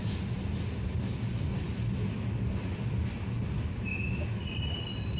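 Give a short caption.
Pushpak Express passenger train running with a steady rumble.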